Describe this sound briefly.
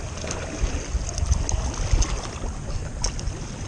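Wind rumbling on the microphone over sea water lapping at a rocky shore.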